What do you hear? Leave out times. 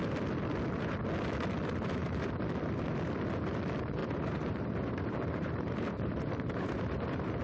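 Wind rushing over the microphone at the open window of a moving vehicle, a loud steady noise with road and engine noise underneath.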